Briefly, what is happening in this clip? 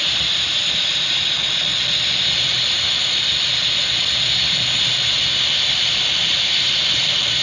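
Steady hiss of steam venting through the floating bobber valve in the lid of an Oster electric multi-cooker as it heats up. The valve has not yet sealed: pressure is still building before pressure cooking begins.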